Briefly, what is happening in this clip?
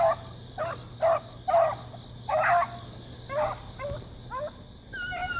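A pack of hounds, a bluetick coonhound among them, baying on a track.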